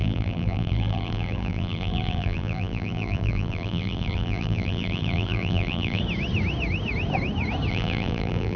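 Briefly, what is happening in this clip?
Car alarm going off continuously: a fast, high warbling tone with bursts of a steady higher tone cutting in and out above it, over low background noise and a few sharp clicks.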